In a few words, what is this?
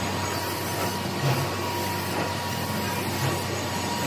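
metal tools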